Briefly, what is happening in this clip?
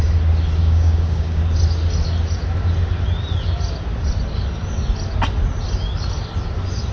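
Outdoor ambience.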